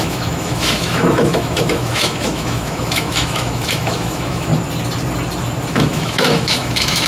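Aluminium and plastic fishing-rod-rack parts being handled and fitted together: scattered clicks and knocks, the loudest nearly six and a half seconds in, over a steady low hum.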